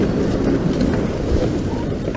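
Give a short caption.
Small 5-inch gauge garden railway train running along its track: a steady rumble with many clicks and rattles from the wheels and wagons, and short runs of evenly spaced ticks.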